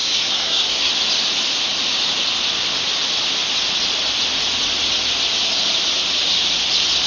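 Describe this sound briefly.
A large flock of small birds chattering and calling all at once in the treetops, a dense, steady din: the noisy gathering of birds settling in to roost at dusk.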